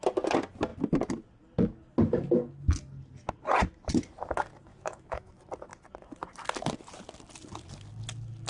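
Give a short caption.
Clear plastic shrink-wrap being torn and crinkled off a sealed box of Upper Deck The Cup hockey cards, in irregular crackles and rips. Light taps and rustles come from the cardboard box being handled and opened.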